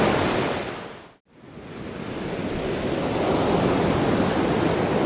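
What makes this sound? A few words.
noise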